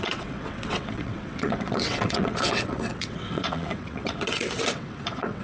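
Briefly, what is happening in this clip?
Hand socket ratchet clicking in quick runs as the Torx bolts of a rear axle beam bracket are unscrewed.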